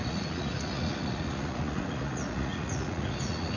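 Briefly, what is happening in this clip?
CSX freight train cars rolling past at a distance: a steady, even rumble. Three short bouts of quick, high, falling chirps sound over it.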